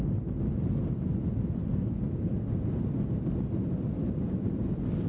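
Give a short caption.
Cabin noise of a Boeing 737 jet airliner on its takeoff roll: the engines at takeoff power and the runway make a steady, deep rumble, heard from inside the cabin.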